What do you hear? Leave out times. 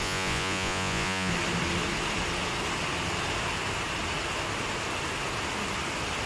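Heavy rain pouring down in a steady hiss.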